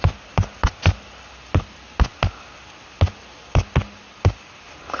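About eleven sharp, irregularly spaced taps or clicks over five seconds, with quiet between them.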